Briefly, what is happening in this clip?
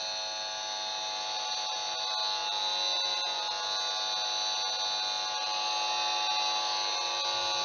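Esmog Spion EMF meter's speaker giving its buzzing tone, the audio readout of the monitor's electric field.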